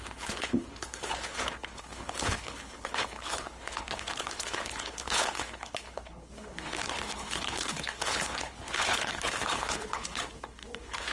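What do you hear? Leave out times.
Hands crinkling and rustling something right next to the microphone, in irregular bursts with short pauses between them.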